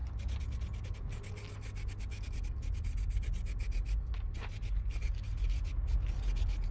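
Aerosol can of spray primer hissing in short bursts as it is sprayed onto a fibreglass patch on a kayak hull.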